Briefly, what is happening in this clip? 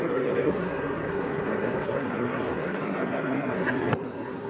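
Steady rushing hiss of a gravity-feed spray gun spraying paint, over the steady hum of paint booth ventilation.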